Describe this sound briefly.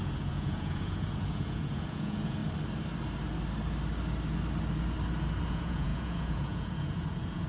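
Car engine running and tyres on the road, heard from inside the cabin while driving: a steady low hum.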